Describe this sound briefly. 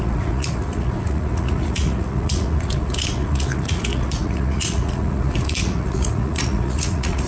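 Lock pick and tension wrench working in the keyway of an Abus 54TI/30 padlock: a run of small, irregular metallic clicks and ticks as the pins are worked, over a faint steady background hum.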